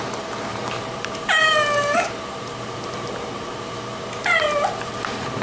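Bengal kitten meowing twice: a longer high meow about one and a half seconds in and a shorter one about three seconds later, each dropping in pitch at its end. A single sharp click follows just after the second meow.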